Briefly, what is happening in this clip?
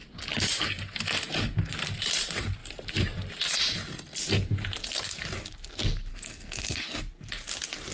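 Gold glitter slime being stretched, folded and pressed by hand: many quick crackling, popping clicks.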